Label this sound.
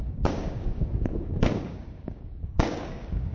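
fireworks cake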